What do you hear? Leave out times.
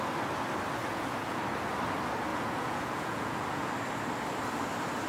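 Steady road traffic.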